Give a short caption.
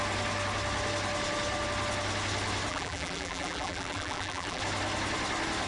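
Old tractor engine idling steadily, with a deep, even drone.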